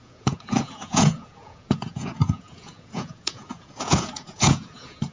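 A pointed blade scoring and slitting the packing tape on a cardboard parcel box: scattered short scrapes and taps, the sharpest about half a second in and again near the end.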